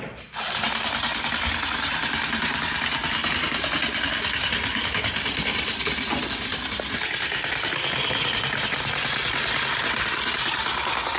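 Small motor and gears of a walking toy horse running, with rapid even clicking that starts about half a second in; one sharper knock near the middle.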